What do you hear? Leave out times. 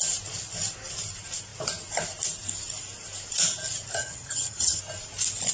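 Semolina, onion and curd being mixed by hand in a glass bowl: faint, irregular clicks and taps of fingers against the glass.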